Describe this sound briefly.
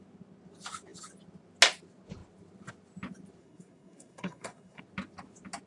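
Small clicks, taps and scrapes of tools and plastic parts as a dismantled BenQ MP515 projector is worked on by hand, over a low steady hum. About four short, loud hissing bursts break in.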